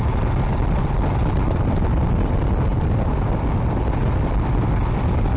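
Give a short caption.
Motorcycle engine running steadily while riding, mixed with heavy wind rumble on the microphone.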